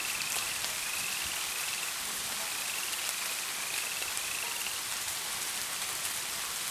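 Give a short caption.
Steady rain hiss with a frog calling over it: short rising chirps repeated in runs, with brief pauses between runs.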